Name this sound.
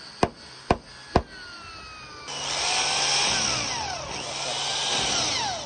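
hammer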